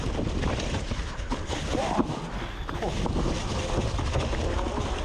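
Hardtail mountain bike riding down a leaf-covered dirt singletrack: tyres rolling over dry leaves and ground, with the bike rattling and clicking over the bumps and wind buffeting the helmet or chest camera microphone.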